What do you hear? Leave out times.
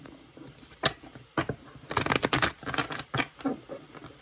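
A deck of tarot cards being shuffled by hand, the cards sliding and slapping against each other in irregular bursts with sharp clicks.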